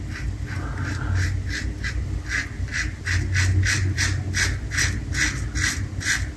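Brass Karve Overlander safety razor scraping through lathered stubble in short, quick strokes, about three a second, faint, over a low steady hum.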